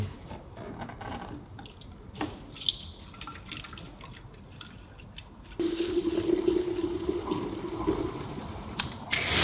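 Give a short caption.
Pressure washer spraying a jet of water onto a car's wheel and tyre.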